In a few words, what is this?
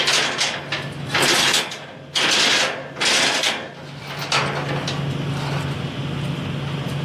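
excavator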